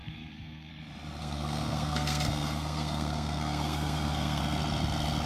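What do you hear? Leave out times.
Ford TW25 tractor's straight-piped six-cylinder turbo diesel running steadily under load, pulling a four-furrow plough through the field.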